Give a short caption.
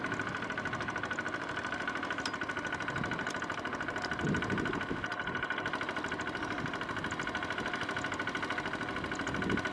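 Single-cylinder diesel engine of a two-wheel walking tractor running steadily under load as its cage wheels churn through flooded paddy mud, with a steady high whine over the engine note. Several brief louder surges break in.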